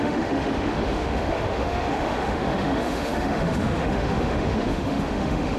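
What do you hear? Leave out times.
Loaded freight cars of a long mixed freight train rolling past close by: a steady rumble of steel wheels on rail.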